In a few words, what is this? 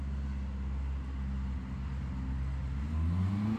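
car engine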